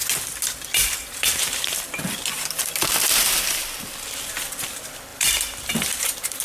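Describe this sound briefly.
Dry cassava stalks cracking and snapping irregularly, with rustling of brush between the snaps.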